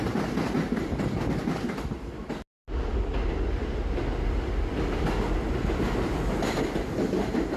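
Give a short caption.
New York City subway R62A train pulling into the station: wheels clatter over the rail joints as the cars run past along the platform.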